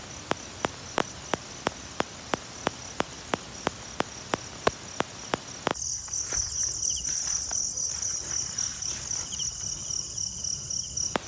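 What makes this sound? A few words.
insects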